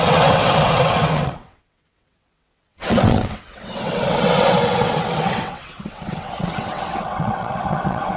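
Crocodile hissing and growling in breathy bursts: one at the start, a short silence, a sudden loud burst about three seconds in, then a long growl with a fast low rattle running on until near the end.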